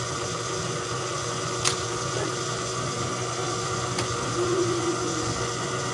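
Steady electrical hum and hiss, with a single sharp click about one and a half seconds in and a fainter click a couple of seconds later.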